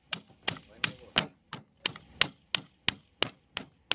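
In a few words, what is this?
hammer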